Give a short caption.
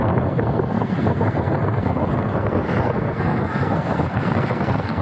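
Steady rush of wind on the microphone with the running and road noise of a moving vehicle.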